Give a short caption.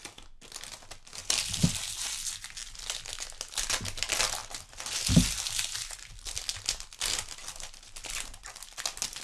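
Trading-card pack wrappers being torn open and crinkled by hand, a steady crackling rustle. About five dull thumps are spread through it.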